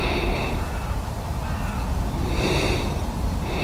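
A person breathing close to the microphone: three short, faint, hissy breaths, at the start, about two and a half seconds in, and at the end, over a steady low rumble.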